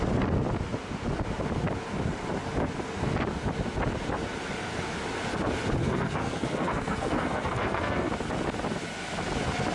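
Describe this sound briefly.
Wind buffeting the built-in microphone of a Sony Action Cam HDR-AS30V on a ship's open deck: a dense steady rush of air.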